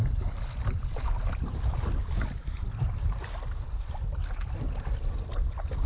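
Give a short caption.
Strong wind buffeting the microphone, heavy and rumbling, over water splashing and slapping against the kayak's bow in choppy sea, in uneven surges.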